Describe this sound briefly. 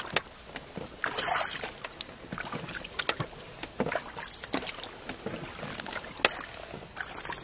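Water lapping and dripping along the hull of a Pouch RZ 85-3 folding kayak, broken by irregular light knocks and clicks.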